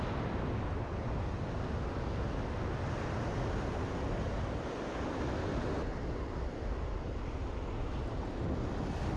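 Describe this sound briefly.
Ocean surf washing and breaking against the shore, with wind buffeting the microphone.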